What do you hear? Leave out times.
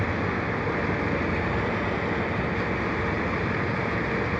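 Passenger ferry under way: a steady engine drone with water rushing along the hull.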